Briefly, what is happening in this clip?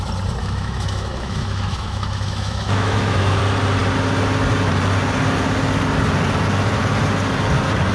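Tractor diesel engines running steadily in the field.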